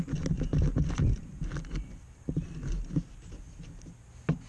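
Knife cutting a small baitfish in half on a wooden board: a quick run of taps and scrapes of the blade against the wood in the first second and a half, scattered lighter ticks after, then one sharp knock near the end.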